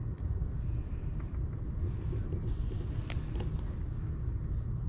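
Steady low rumble with a few faint ticks and scratches from kittens wrestling on a fleece bed in a cardboard box.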